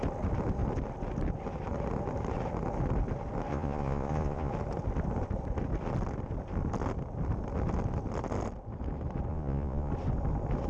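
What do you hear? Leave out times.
Steady wind rush buffeting the microphone of a camera mounted on a road bike riding at speed, mixed with the bike's own tyre and road noise.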